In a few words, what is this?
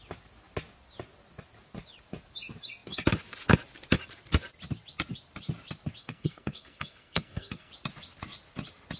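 hand tools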